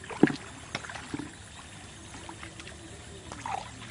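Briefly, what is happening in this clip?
Hands splashing and groping through shallow muddy water in a rice-field ditch, with scattered soft sloshes and wet clicks.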